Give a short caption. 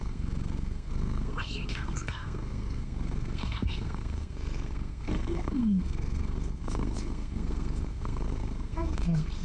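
Domestic cat purring steadily close to the microphone, the purr swelling and fading with each breath, under soft scratchy rustles of fingers working through its fur.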